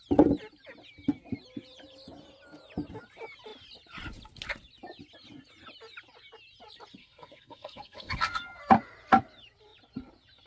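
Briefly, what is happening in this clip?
Chickens clucking, with scattered sharp knocks and thuds from handling or work going on nearby.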